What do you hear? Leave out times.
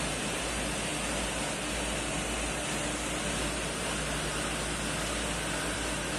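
Twin-engine jet airliner's engines running at taxi idle, a loud steady noise, mixed with the hiss of water cannon jets spraying over the aircraft.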